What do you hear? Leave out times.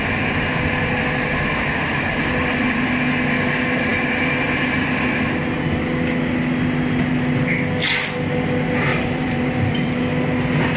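Plastic injection moulding machinery running steadily.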